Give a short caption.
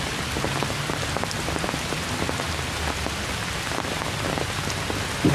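Heavy rain falling on grass and trees: a steady hiss full of single drop hits.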